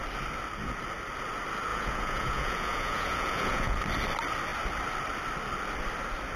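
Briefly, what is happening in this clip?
Whitewater rapids rushing around a paddled raft.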